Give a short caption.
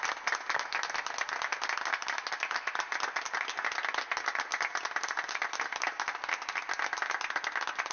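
A crowd applauding, many hands clapping steadily.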